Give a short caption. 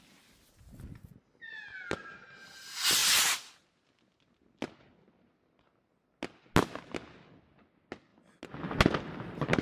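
Firework rockets launching.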